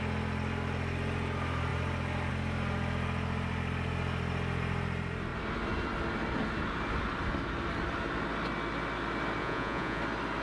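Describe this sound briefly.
A Kubota BX23S compact tractor's three-cylinder diesel engine running steadily.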